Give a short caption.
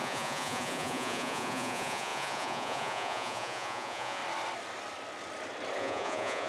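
A pack of V8 street stock race cars running laps on a dirt oval. The engines drone continuously, rising and falling in pitch as the cars pass.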